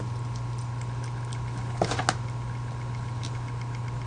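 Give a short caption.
Baby fox squirrels scrabbling on newspaper and gnawing at an ear of corn on the cob: scattered small clicks and rustles, a few of them louder.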